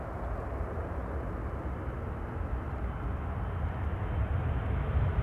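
Boeing KC-46A Pegasus's two Pratt & Whitney PW4062 turbofans at takeoff thrust as the tanker lifts off: a low rumble that grows steadily louder.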